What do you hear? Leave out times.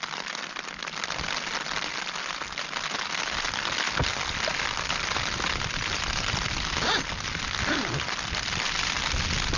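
Heavy rain falling steadily on a tent's fabric, heard from inside the tent. A few short knocks and a brief clatter of a camp cooking pot and mug being handled cut through it.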